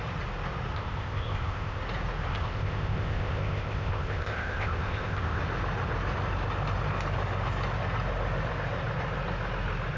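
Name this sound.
diesel train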